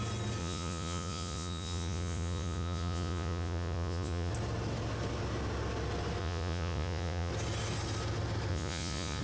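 Union Pacific diesel locomotive passing close at low speed: a steady low engine drone under the rumble of wheels on rail, with thin high squealing tones from the wheels.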